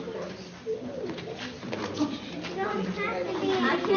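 Indistinct talk from children and adults gathered together, with a child's higher voice coming in near the end.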